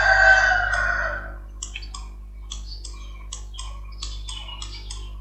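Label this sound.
animal call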